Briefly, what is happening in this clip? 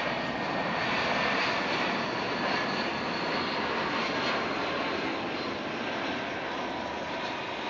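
Airbus A320-233 with IAE V2500 turbofans on final approach, gear down, passing low overhead.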